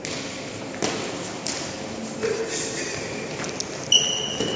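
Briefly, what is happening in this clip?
Futsal ball thumped by kicks and shoes squeaking on a wooden indoor court, with the echo of a large hall.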